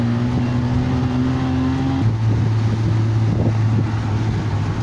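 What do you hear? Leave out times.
Small tuk-tuk engine running under way.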